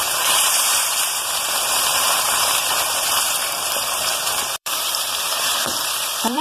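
Diced tomatoes sizzling in hot oil in a kadai, a steady hiss, as a spatula stirs them. The sound cuts out for an instant about four and a half seconds in.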